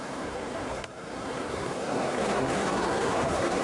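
Rough sea rushing and splashing past the hull of a J-boat sailing yacht driving through waves, with wind. The rush swells louder about two and a half seconds in.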